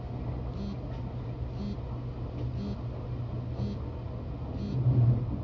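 Interior sound of a Seibu 2000 series electric train: a steady low hum and rumble, with a short chime-like tone repeating about once a second. A brief louder low surge comes about four and a half seconds in.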